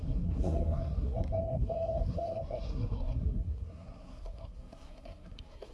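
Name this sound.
metal detector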